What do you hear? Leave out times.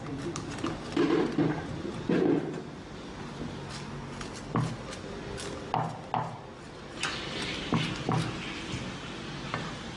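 Cleaver chopping small whole fish on a thick round wooden chopping block.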